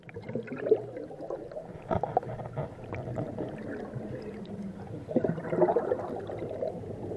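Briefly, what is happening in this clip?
Water churning and gurgling as heard by a submerged camera in the live well of a rotary screw fish trap, a steady rushing that swells and fades.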